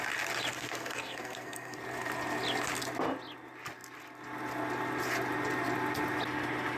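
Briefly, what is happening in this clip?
Screw log splitter's threaded steel cone turning and boring into a pine round, the wood crackling and splintering as it is forced apart, with several sharp cracks over the steady running of the drive.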